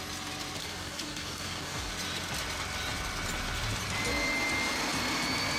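Tractor engine running steadily while pulling a seeder. About four seconds in, a steady high whine joins it and the sound grows a little louder.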